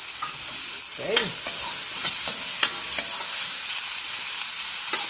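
Onion, tomatoes and pork sautéing in hot oil in a wok: a steady sizzle, with a spatula stirring and clicking against the pan every second or so.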